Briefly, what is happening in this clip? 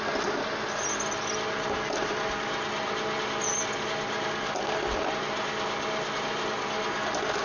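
1955 Logan 11x36 metal lathe running steadily with a primer-pocket reamer in its collet.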